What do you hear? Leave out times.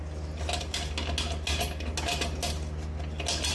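A loose metal block rattling and clinking inside the cast-iron head of a Singer 127 sewing machine as the head is shaken to get it out.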